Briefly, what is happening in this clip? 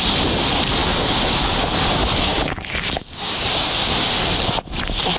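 Surf and whitewater rushing and splashing around a surfboard, with wind buffeting the action camera's microphone.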